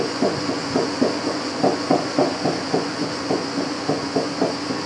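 A metal fork pricking rolled-out piadina dough over and over, its tines tapping through the thin dough onto a wooden pastry board about four times a second. This is the docking of the flatbreads before they are cooked.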